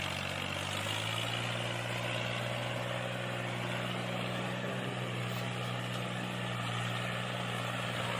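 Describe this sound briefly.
Tractor engine running steadily.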